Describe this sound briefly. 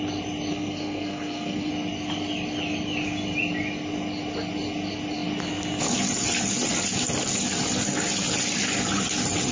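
Birds chirping in short repeated series over a faint steady hum, with a few sharp clicks.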